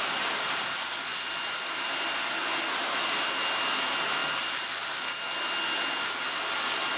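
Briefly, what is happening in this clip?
Shark IZ320EUT cordless stick vacuum running with its crevice tool, picking up sand and grit from a hard floor: a steady rush of air with a high, even motor whine.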